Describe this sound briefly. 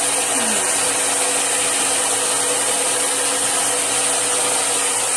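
Handheld hair dryer running steadily: an even rush of blown air with a steady motor hum, unchanging throughout.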